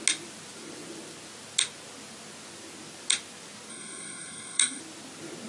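iPhone VoiceOver's page-loading ticks: four short, sharp clicks about a second and a half apart, the screen reader's sign that a web page is still loading in Safari.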